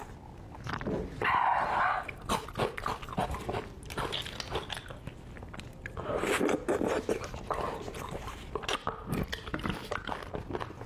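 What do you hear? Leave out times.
Close-miked eating sounds from beef bone marrow: wet sucking and slurping of marrow from the bone, with many small mouth clicks and chewing.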